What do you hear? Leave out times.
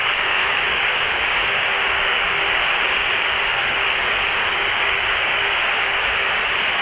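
Steady hiss of the T-45 jet's intercom and radio audio feed: an even rush of noise, thin like a telephone line, with a faint low steady tone under it and no voices.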